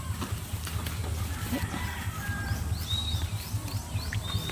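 Birds chirping in the open countryside, with short high whistled notes repeating a few times and a few quick falling chirps midway. Under them runs a steady low rumble.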